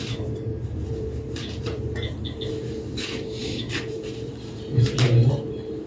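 Dry flatbread being torn and broken by hand into small pieces, a faint scattered crackling and rustling. A brief low thud stands out about three-quarters of the way through.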